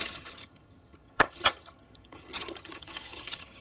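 Plastic packaging crinkling as it is handled and pulled open, with two sharp clicks about one and a half seconds in.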